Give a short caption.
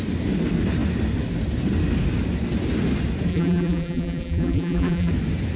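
Freight train of covered hoppers and a flatcar rolling past.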